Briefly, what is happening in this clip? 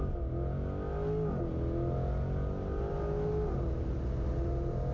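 2020 Chevrolet Corvette C8's mid-mounted 6.2-litre LT2 V8 under full-throttle acceleration, heard from inside the cabin, its note rising through the gears with quick upshifts.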